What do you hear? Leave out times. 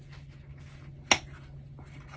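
Cookware and a spice jar being handled over a hot plate: light rustling and a few sharp clicks and knocks.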